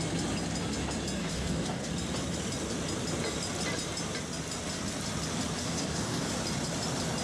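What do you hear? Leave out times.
Several railway speeders (small track motor cars) passing one after another, their small engines running steadily.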